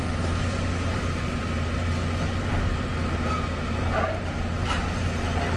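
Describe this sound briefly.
Excavator's diesel engine running steadily at constant speed.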